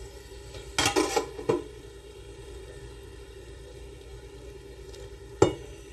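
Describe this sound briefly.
Fried empanadas being handled with metal tongs.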